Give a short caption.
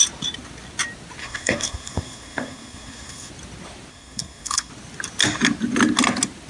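Light metal clicks and clinks of an Indian motorcycle clutch pressure plate assembly, with a compression tool screwed onto it, being handled and fitted onto the clutch.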